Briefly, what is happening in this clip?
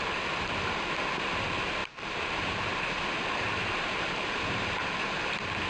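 Fast river water rushing steadily over rocks, with a few sharp clicks scattered through it.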